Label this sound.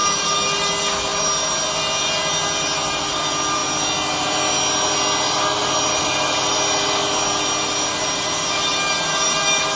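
CNC router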